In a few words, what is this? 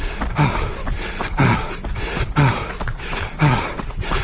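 treadmill running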